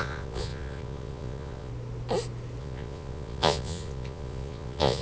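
A young baby's short, breathy effort grunts, three of them about a second and a half apart, each with a quick falling pitch, as she strains to roll over. A steady low hum runs underneath.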